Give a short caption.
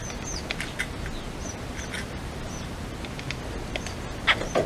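Small birds calling with many short, high chirps, while a bird feeds at a tube seed feeder with scattered sharp clicks and knocks.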